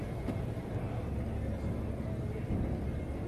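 Steady low background rumble with faint voices in the distance.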